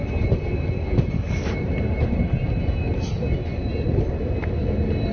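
Railway train noise: a continuous low rumble with thin, steady high tones over it and a few brief clicks.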